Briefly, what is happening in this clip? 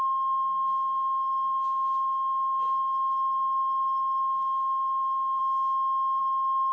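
Bars-and-tone test signal.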